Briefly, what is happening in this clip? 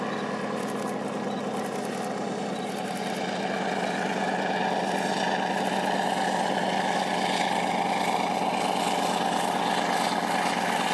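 Diesel locomotive hauling a loaded coal train.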